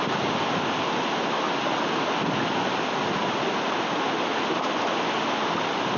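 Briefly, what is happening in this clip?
River water rushing steadily over granite slabs, a constant even hiss, with a few brief louder bumps.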